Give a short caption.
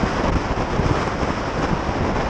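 Wind buffeting the microphone of a helmet-mounted camera on a moving motorcycle at road speed, a steady dense rushing noise with no clear engine note.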